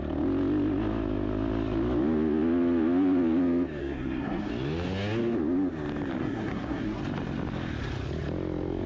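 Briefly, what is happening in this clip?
KTM dirt bike engine revving up and down over and over as the bike is ridden around a motocross track, its pitch rising and falling with throttle and gear changes, heard from the rider's helmet.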